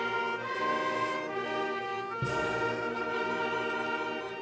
Xagħra, Malta - fiesta
summer fiesta in gozo/malta
a bit strange, fireworks are during the day
21 August 1996, 14:30